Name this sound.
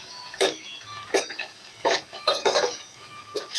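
spoon stirring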